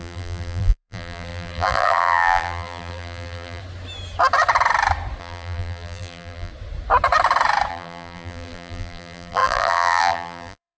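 Eastern wild turkey gobbling four times, roughly every two and a half seconds, each gobble a short rapid rattle.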